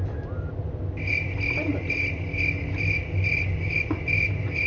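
Cricket chirping in an even pulse, about two to three chirps a second, starting suddenly about a second in and stopping just before the end.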